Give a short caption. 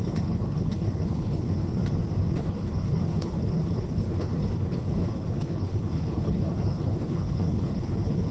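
Steady low cabin roar of a Boeing 747's four jet engines and the airflow, heard from inside the passenger cabin on final approach.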